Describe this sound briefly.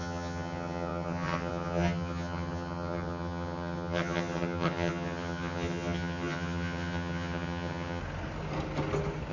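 New Holland FB110.2 backhoe loader's diesel engine running steadily under load as its bucket pulls down a masonry wall. Knocks and clatter of breaking wall and falling rubble come through a few times.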